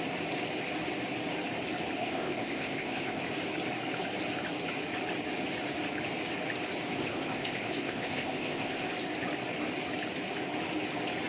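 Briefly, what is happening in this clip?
Freshly distilled rice spirit running in thin streams from the still outlet pipes into plastic jugs: a steady trickling of liquid.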